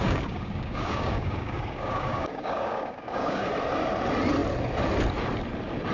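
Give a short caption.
Onboard sound of a Traxxas X-Maxx 8S RC monster truck driving on dirt: its Hobbywing Max6 brushless motor (5687, 1100kv) and WFO metal gears whine, rising and dropping away again and again as the throttle comes on and off, over a steady rumble of tyres and drivetrain.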